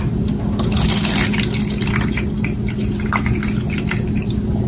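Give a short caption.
Water poured into a clear plastic tub, splashing and dripping faintly as it fills.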